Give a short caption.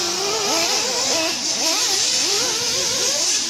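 Small nitro engines of 1/8-scale RC off-road buggies revving hard, their pitch rising and falling as they accelerate and brake around the dirt track.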